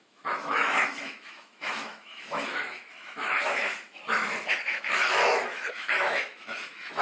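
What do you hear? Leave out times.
Two dogs play-fighting, growling and barking in rapid, irregular bursts.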